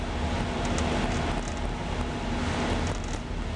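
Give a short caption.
Steady low drone of a ship's engines under the hiss of wind and rough sea washing around the stern, with no sharp events.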